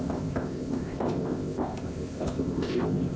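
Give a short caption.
Room noise of a large hall with people working at tables: a steady low rumble with a few scattered knocks and clicks.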